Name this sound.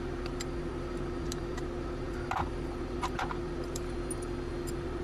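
gun parts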